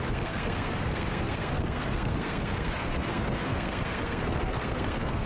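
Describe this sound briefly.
Steady, loud wind rush on the microphone of a camera on a motorcycle at road speed, with the Yamaha XT600E's single-cylinder engine running underneath.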